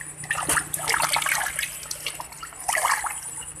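Wet mud squelching and slapping as it is pressed and packed by hand, with a little water trickling.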